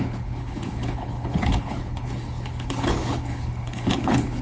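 Cotton drawstring boot bag rustling as it is loosened and a leather boot is slid out of it, with a few soft clicks and knocks of handling.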